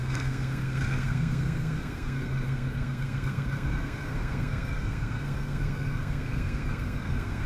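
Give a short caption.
Small boat's motor running steadily under way.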